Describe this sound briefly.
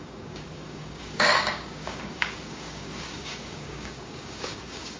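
Light clinking clatter, like small hard objects knocked together.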